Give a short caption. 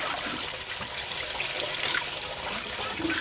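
Clothes being hand-washed in a concrete pila: a wet garment sloshed and scrubbed against the ridged washboard, with water splashing and trickling in uneven spurts.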